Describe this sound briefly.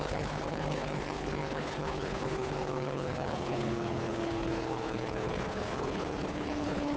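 Supercharged V8 of the Terraplane land-speed car at speed, heard from inside the car under heavy wind and tyre roar.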